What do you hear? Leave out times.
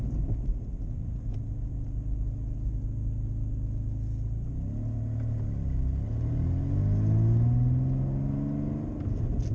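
1986 Pontiac Fiero GT's 2.8-litre V6, heard from inside the cabin, pulling up through the gears: its pitch rises in three pulls with a drop at each gear change.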